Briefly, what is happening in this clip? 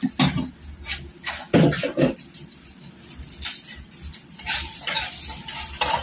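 Bori (sun-dried lentil dumplings) being fried and stirred in a wok: a spatula scrapes and clicks against the pan over and over.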